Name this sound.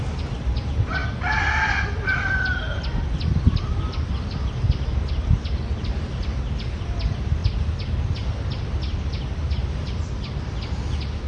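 train horn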